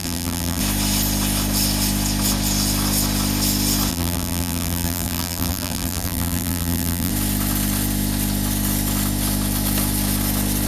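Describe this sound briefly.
Hot-air rework gun of an Aoyue 968A+ soldering station blowing steadily: a constant airflow hiss over a low steady hum, with an occasional light click.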